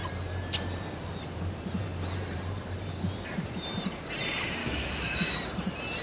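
Outdoor wind and water noise with a low steady hum that fades out about halfway through, and a few short high-pitched bird calls near the end.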